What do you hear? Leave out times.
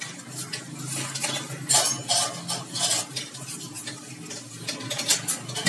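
Kitchen knife peeling a raw potato by hand: faint, irregular scrapes and clicks of the blade cutting through the skin.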